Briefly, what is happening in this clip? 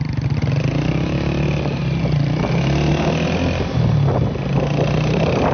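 Motorcycle riding over a rough road: a dense running rumble with road noise.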